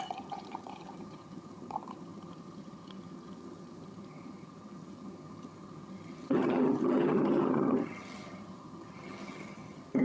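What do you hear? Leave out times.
Glass beer bottle being opened with a bottle opener.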